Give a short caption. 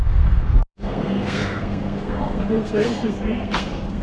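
Wind buffeting the microphone, a gusting low rumble that rises and falls.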